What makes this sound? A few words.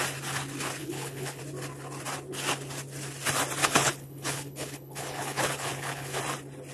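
plastic bag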